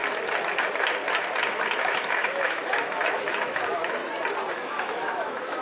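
Scattered hand clapping over indistinct chattering voices, the claps coming thick and uneven throughout.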